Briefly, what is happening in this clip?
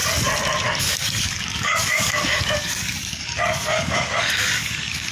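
A dog barking in quick runs of three or four short barks, several runs in a row.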